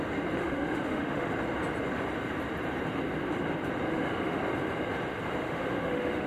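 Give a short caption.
Ballast train's wagons rolling past on the rails, a steady noise of wheels on track.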